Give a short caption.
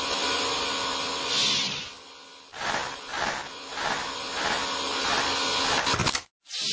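Electric vacuum pump running as it draws the air out of a wood-treating cylinder.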